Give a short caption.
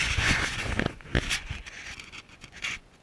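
Handling noise from a handheld action camera: fingers rubbing and knocking on its housing, in several loud bursts.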